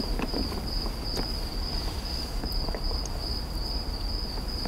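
Crickets trilling steadily in a single high continuous note, with a few faint soft clicks of the couple kissing.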